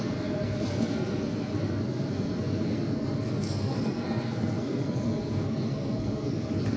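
Hydraulic wheelset press running steadily with a continuous low mechanical hum from its hydraulic pump unit, as a wheel is pressed onto the axle.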